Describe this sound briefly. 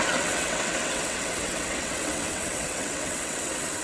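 BLS Re 4/4 electric locomotives running away into a tunnel, a steady rushing, hissing rail noise that slowly fades.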